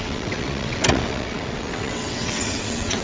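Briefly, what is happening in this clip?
Steady low background rumble in a parking garage.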